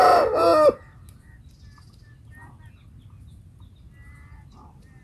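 An Aseel rooster gives one short, loud crow in the first second, ending on a falling note.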